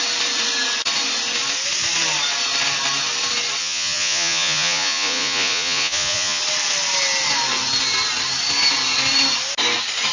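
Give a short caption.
Angle grinder grinding a steel leaf-spring knife blank, its motor pitch wavering as the disc bites and eases off.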